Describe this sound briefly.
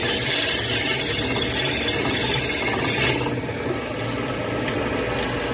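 A few knocks as the drill bit is set up.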